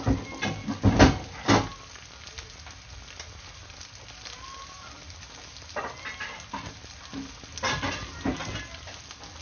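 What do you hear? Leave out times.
Chopped onion, garlic and ginger frying in oil in a pan, giving a steady sizzle.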